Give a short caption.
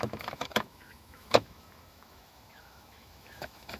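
Plastic car trim and clips being handled: irregular clicks and knocks, with a few short rustles.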